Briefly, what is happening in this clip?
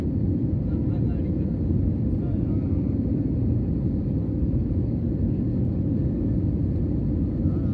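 Jet airliner cabin noise: an even, steady low rumble of engines and airflow heard from inside the cabin, with no change in level.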